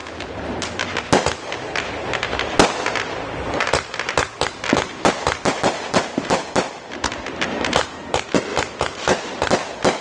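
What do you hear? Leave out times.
Aerial fireworks bursting.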